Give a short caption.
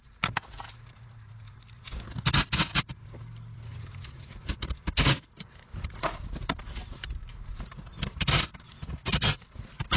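Short runs of a cordless impact driver backing out the screws of the shifter boot retainers on a truck's sheet-metal floor, among many clinks, knocks and scrapes of screws, tools and the metal rings being handled.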